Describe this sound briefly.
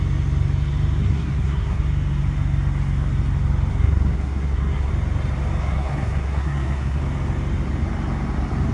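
Steady idle of a Toyota Celica GT-S's 2ZZ-GE four-cylinder engine, under the low drone of a helicopter flying overhead.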